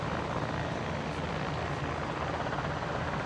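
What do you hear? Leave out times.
Mil Mi-17 'Hip' helicopter flying past: the steady beat of its five-blade main rotor over the running of its twin turbine engines, at an even level throughout.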